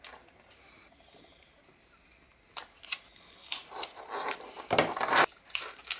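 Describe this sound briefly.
Plastic packaging bags crinkling as white 120mm ARGB case fans are pulled out of their box and unwrapped.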